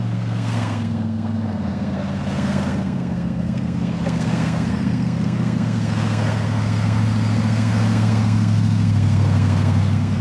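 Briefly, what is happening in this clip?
Jet boat's inboard engine running at speed.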